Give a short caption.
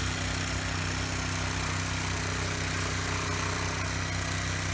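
Ditch Witch R300 mini skid steer running with its vibratory plow attachment working: a steady engine drone under a fast, even hammering vibration as the plow blade pulls fiber cable through the lawn.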